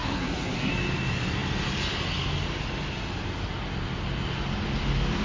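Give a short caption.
Road traffic: motor vehicles driving past one after another, their engine hum swelling and fading.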